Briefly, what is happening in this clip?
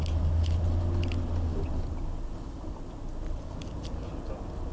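Car engine and road noise inside a moving car's cabin.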